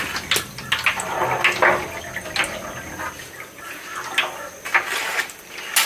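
Tortillas deep-frying in hot oil, with a faint steady sizzle and scattered crackles and pops, plus light clicks of a plastic spatula against the aluminium fry basket and pan.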